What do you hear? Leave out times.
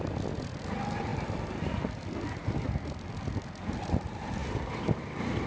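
Street traffic noise: a steady low rumble with frequent short knocks and clicks throughout.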